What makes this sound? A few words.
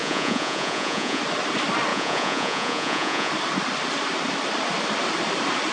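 ambient noise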